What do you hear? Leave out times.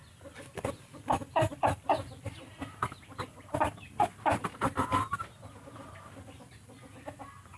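Shamo chickens clucking.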